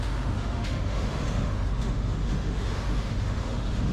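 Steady rushing background noise with a deep rumble, and a few sharp knocks from a broad fish knife working along a bluefin tuna's backbone on a plywood board.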